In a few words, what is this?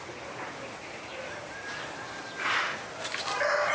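rooster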